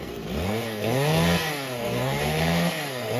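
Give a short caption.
Two-stroke chainsaw ripping a log lengthwise into planks.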